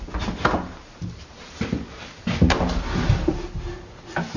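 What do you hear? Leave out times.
Painted wooden built-in cupboard doors being pulled open and swung, with a string of knocks and clicks from the doors and their catches.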